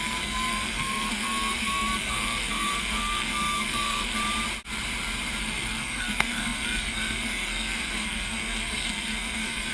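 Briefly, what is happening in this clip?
Glider's audio variometer beeping, its pitch slowly rising and falling with the changing climb rate, over a steady rush of air in the cockpit.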